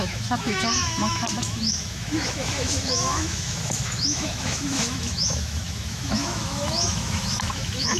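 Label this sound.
animal whimper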